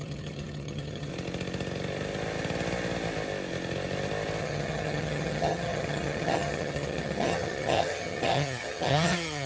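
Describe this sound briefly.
Ported Dolmar 116si two-stroke chainsaw with a 25-inch bar cutting a large log.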